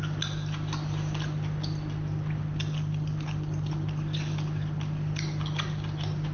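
A person chewing braised octopus tentacle with wet, sticky mouth clicks and smacks, scattered irregularly, over a steady low hum.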